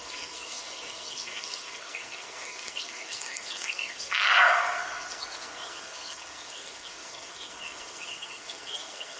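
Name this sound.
deer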